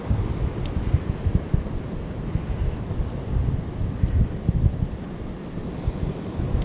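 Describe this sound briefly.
Wind buffeting the microphone of a handlebar-mounted GoPro on a moving bicycle, in uneven gusts with a few small clicks from the ride.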